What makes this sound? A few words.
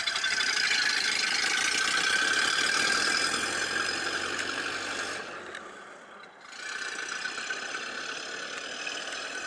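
car engine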